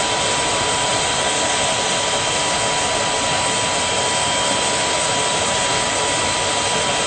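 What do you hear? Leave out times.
Aircraft jet turbine running steadily: a constant rushing noise with a steady high whine that does not change in pitch or level.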